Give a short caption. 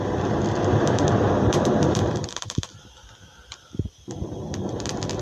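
A person blowing hard into a small campfire's glowing embers to get it to flame, in two long breaths.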